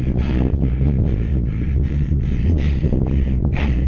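Wind buffeting the microphone on an exposed snowy ridge, a loud steady rumble, with a rhythmic hiss about three times a second riding over it.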